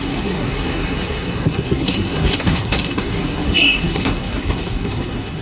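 Bus in motion, heard from inside: a steady low engine and road rumble with scattered short rattles and knocks.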